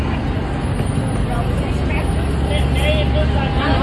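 Steady low rumble of road traffic that swells in the second half, with indistinct crowd chatter that gets a little clearer near the end.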